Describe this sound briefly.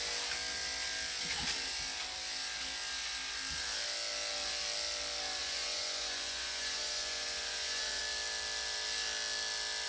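Electric dog clippers with a #3¾ blade running steadily through a poodle mix's thick coat: a constant motor buzz with a high hiss.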